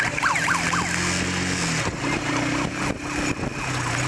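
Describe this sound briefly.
A motor vehicle engine running.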